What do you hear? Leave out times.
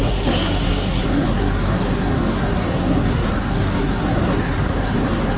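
Kubota tractor's diesel engine running steadily at a constant speed while its loader holds a log.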